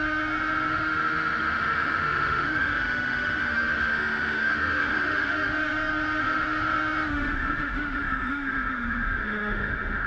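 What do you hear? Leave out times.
Radical SR3 RS racing prototype's engine heard from its open cockpit at full racing revs.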